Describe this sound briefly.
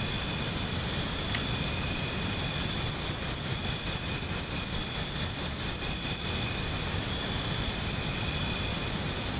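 Insects chirping.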